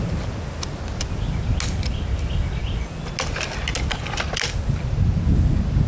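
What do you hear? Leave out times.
Gamo Swarm Maxxim .22 break-barrel air rifle being cocked and loaded, giving a series of sharp clicks.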